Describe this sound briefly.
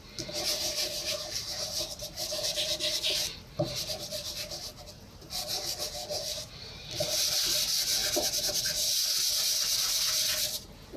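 Fingers and palms rubbing soft pastel into the painting surface, blending the blue background in a series of scraping strokes with short pauses between them. A couple of sharp knocks cut in.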